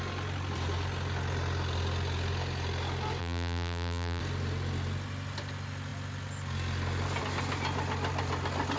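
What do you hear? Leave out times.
Bulldozer's diesel engine running continuously, its note rising and falling.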